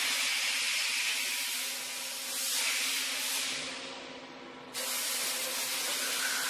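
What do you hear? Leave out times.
Doosan Puma 700XLM CNC lathe running under test: a steady low hum.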